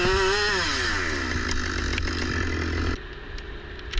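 Chainsaw running at full throttle while cutting through a tree trunk. Its engine pitch drops as the bar loads up in the wood, then holds steady before stopping abruptly about three seconds in. A few light metal clinks of rigging chain follow near the end.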